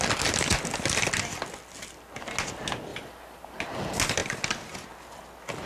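Scattered light taps, scrapes and rustles of a measuring spoon scooping granulated sweetener out of a plastic bag and tipping it into a mixing bowl.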